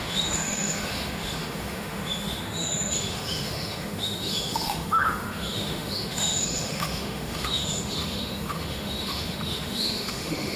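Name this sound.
bird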